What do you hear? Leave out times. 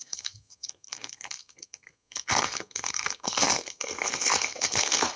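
A trading card pack's shiny foil wrapper being torn open and crinkled by hand, in two bouts of crackling.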